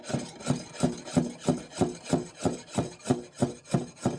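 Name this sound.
scraping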